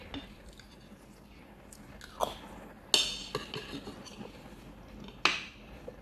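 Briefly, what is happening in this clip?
Kitchen utensils clinking against cookware while cooking: a handful of sharp clinks with a short ring.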